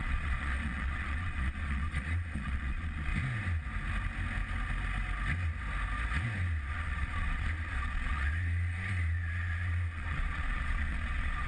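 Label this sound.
motorcycle engine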